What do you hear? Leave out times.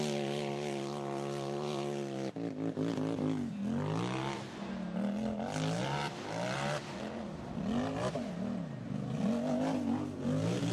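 Race UTV's engine revving hard.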